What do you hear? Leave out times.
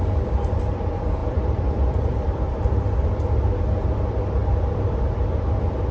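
Steady low rumble and hum inside a standing Oscar H-set double-deck electric train carriage, from its air-conditioning and onboard equipment.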